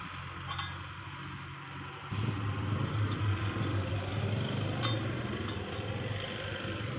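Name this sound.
vehicle engine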